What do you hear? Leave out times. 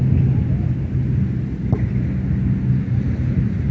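Open-field ambience.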